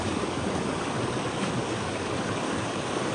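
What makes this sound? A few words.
creek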